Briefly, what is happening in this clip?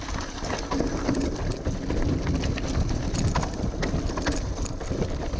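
Wind buffeting the camera microphone while riding a single-speed Specialized Crave SL hardtail mountain bike fast down rocky dirt singletrack, with the tyres rumbling over dirt and rocks and the bike rattling in frequent sharp clicks and knocks.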